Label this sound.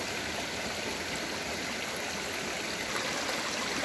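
stream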